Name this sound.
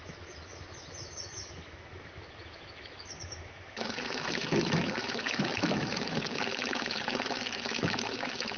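water outflow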